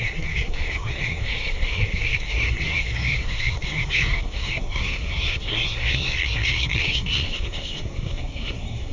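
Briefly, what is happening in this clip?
Outdoor ambience.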